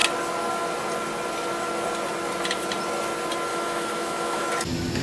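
Steady workshop hum with a few light clicks of hand tools on the vine trimmer's metal frame. Near the end the hum cuts off abruptly and a low rumble takes its place.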